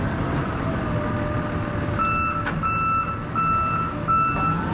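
A Taylor forklift's backup alarm starts beeping about two seconds in, with five even beeps in the last three seconds, over the forklift's engine running.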